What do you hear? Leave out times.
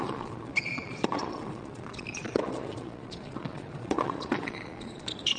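A long tennis rally on a hard court.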